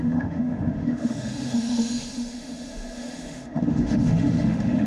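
Scuba diver breathing underwater through a regulator: exhaled bubbles rushing out, a hissing inhale through the demand valve from about a second in, then bubbles again near the end.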